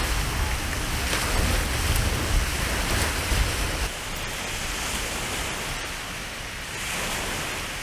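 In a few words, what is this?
wind and waves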